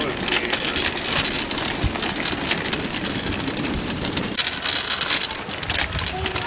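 Wheels of a collapsible folding wagon rolling over pavement, a steady grainy rumble.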